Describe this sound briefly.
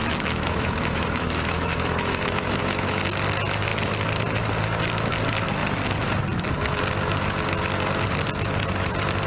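Mini wedge race car's engine running hard at racing speed, its note rising and falling a little through the laps, heard onboard with a steady rush of wind on the microphone.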